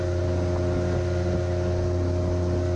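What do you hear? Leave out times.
Small outboard motor pushing an aluminium jon boat along, running steadily.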